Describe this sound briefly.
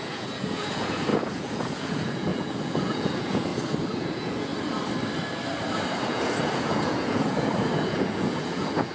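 Freight train wagons rolling past at close range: a steady rumble of steel wheels on rail, with faint thin squeals from the wheels and a couple of sharp clanks from the wagons.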